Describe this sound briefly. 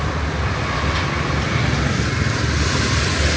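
City street traffic: a steady rumble of passing vehicle engines and tyres.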